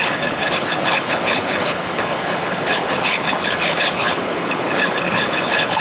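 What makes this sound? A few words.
hoof rasp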